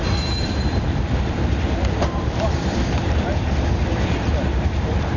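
A loud, steady low rumble of outdoor background noise with faint voices.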